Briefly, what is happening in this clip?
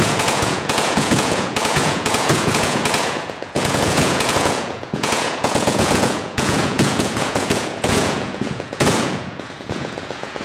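Blank gunfire from WWII weapons: rapid machine-gun bursts mixed with single rifle shots, crackling almost without a break.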